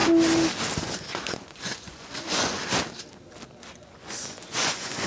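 Cat rubbing its fur against a small camera's microphone: close, scratchy rustling in several bursts that come and go.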